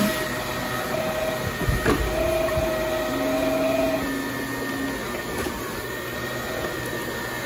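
Floor scrubber running, its rotating scrub brush working across a tiled floor with a steady motor hum and whine whose tones shift in and out. A short knock about one and a half seconds in.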